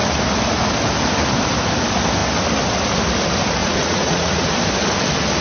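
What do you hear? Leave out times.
A small stream rushing and splashing over boulders in a series of little cascades: a steady, even rush of falling water.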